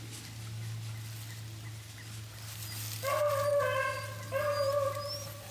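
Beagle hound bawling on a rabbit's trail: long, drawn-out bay notes that start about three seconds in and follow one another with short breaks.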